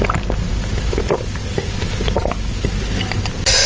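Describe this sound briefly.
Close-miked mouth sounds while drinking: soft swallows and small wet clicks.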